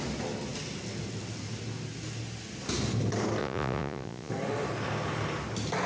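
Antweight combat robots fighting: a steady whir from the spinning drum weapons, with loud clattering hits, a long burst of impacts about two and a half seconds in and another sharp hit about five and a half seconds in, as the robots strike each other and the arena's clear plastic walls.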